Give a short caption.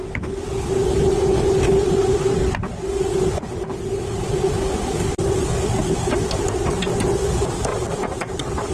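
A steady machine hum over a low rumble, with a few scattered light knocks and clicks from a claw hammer working at a nailed wooden frame.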